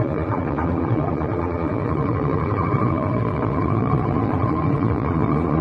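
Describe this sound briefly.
Motorcycle engine running steadily while riding, a constant drone at an even level.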